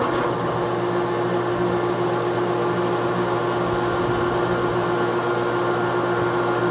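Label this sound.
machine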